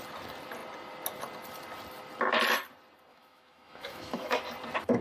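Metal-on-metal handling at a mini lathe's belt tensioner with a 10 mm open-end wrench: a steady scraping for about two and a half seconds, one loud metallic clank near the middle, then a few light clinks near the end.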